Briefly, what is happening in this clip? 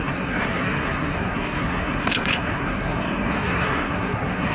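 Freight train rolling past with a steady rumble.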